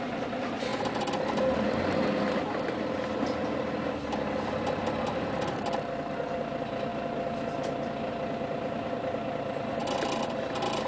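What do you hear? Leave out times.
Interior sound of a Scania CN113CLL city bus under way: its six-cylinder diesel engine running.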